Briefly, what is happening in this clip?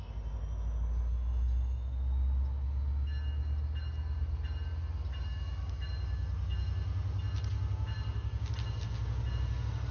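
Metra diesel-electric locomotive approaching a station platform.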